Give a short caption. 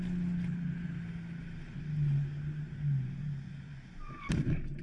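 Car engine and road noise heard from inside the car.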